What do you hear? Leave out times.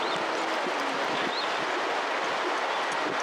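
Steady outdoor ambience like wind through trees, an even hiss, with a few short high chirps scattered through it.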